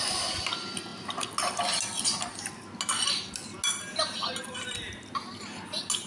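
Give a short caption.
Spoon clinking and scraping against ceramic plates of rice while eating, in short, irregular sharp clinks.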